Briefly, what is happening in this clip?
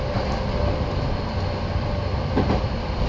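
Nose Electric Railway 7200 series electric train running, a steady rumble with the clicks of wheels over rail joints.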